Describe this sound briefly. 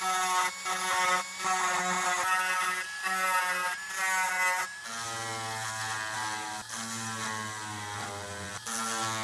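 Handheld rotary tool with a small grinding bit running against rusted metal, its motor whine stopping, restarting and shifting pitch as the bit is pressed on and lifted off.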